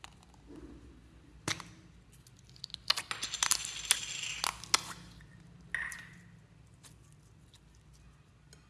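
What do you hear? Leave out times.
Plastic slime containers clicking and clattering against each other and the glass bowl as they are picked up and handled.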